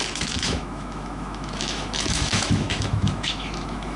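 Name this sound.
seed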